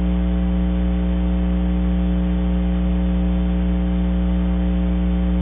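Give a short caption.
Steady electrical mains hum, a low buzz with several overtones over a constant hiss, unchanging throughout.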